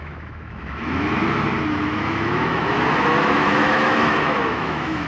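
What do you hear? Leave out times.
Nissan Patrol off-roader's engine revving hard as it claws through deep mud with its wheels spinning and throwing mud.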